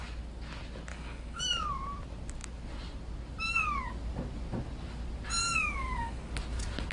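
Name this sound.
kitten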